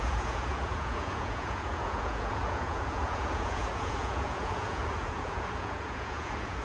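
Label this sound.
ambient noise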